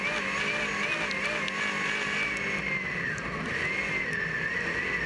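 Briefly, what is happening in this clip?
Crate-engined dirt late model racing, heard from inside the cockpit: the engine runs hard and steady, its pitch rising and falling with the throttle.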